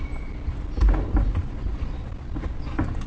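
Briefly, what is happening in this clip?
Wet hands patting and pressing soft yeast dough out across a metal baking tray, with irregular soft knocks and slaps as the tray shifts under the hands.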